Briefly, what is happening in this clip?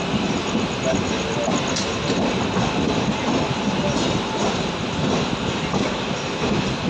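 Passenger train coach wheels running on the track, heard from the open coach doorway: a steady rumble broken by irregular clicks and knocks as the wheels pass over rail joints and yard points.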